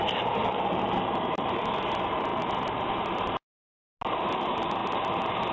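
Oxy-acetylene brazing torch flame hissing loudly and steadily on a copper refrigerant line joint. The sound is broken by a half-second gap of silence just past halfway.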